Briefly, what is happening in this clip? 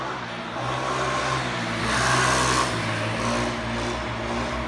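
A motor vehicle passing by.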